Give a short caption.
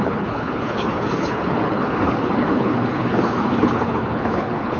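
Steady city street noise of passing traffic and wind on an action camera's microphone.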